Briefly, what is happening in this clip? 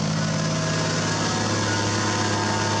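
Zetor Crystal tractor's diesel engine running steadily under load as it pulls a Helti AL 3x70 subsoiler through the ground.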